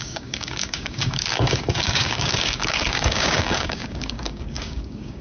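Wrapping material crinkling and tearing as a wrapped piece is unwrapped by hand: irregular crackles, busiest in the first few seconds and thinning out toward the end.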